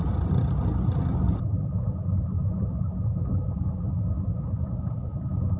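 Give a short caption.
Car driving on a rough gravel road, heard inside the cabin: a steady low rumble of tyres and engine.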